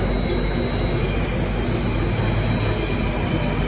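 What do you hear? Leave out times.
Alstom Metropolis C830 metro car in motion, heard from inside the cabin: a steady rumble of wheels on rail and running gear.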